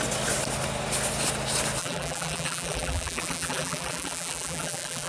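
Soft rustling and small irregular clicks of deer leather being hand-sewn with a needle and thread, over a steady low hum.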